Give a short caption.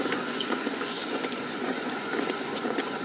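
Wet hands rubbing and smoothing soft clay on a potter's wheel: light scattered clicks and brief swishes over a low murmur of voices, with a faint steady hum behind.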